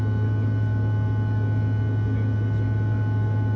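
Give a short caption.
Steady cabin noise of a Bombardier CRJ-900 climbing after takeoff: the drone of its rear-mounted GE CF34 turbofan engines and the rush of air past the fuselage, with a loud low hum under several faint steady whining tones, unchanging throughout.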